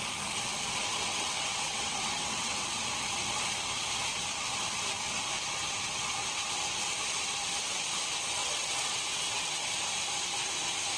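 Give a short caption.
Band sawmill cutting through a large mahogany cant, with the blade and its drive running in a steady high-pitched hiss and faint high whine that carries on without a break.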